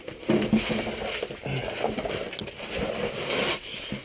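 Clothing and gear scraping and rustling against rock as someone crawls through a cave passage, with a sharp knock about half a second in.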